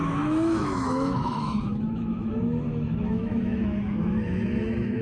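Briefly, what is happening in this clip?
Drift car engines revving hard, their pitch climbing and dropping back again and again, with tyres squealing and scrubbing as the cars slide sideways through the corners.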